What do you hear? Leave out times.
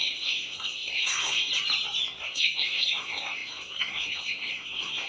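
A flock of month-old Australorp chicks peeping continuously, many high cheeps overlapping.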